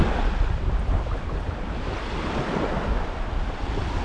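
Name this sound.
ocean waves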